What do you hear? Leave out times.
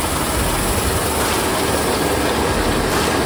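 John Deere X9 1000 combine running under load while harvesting, a steady mix of engine hum and threshing and header machinery noise.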